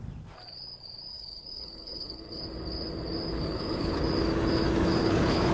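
A steady, high, insect-like trill, slightly pulsing, starts about half a second in and carries on. A low steady hum and rumble build gradually beneath it over the second half, fitting a car approaching on a dirt road.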